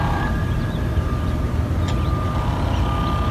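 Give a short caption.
RC model boat's motor whining steadily.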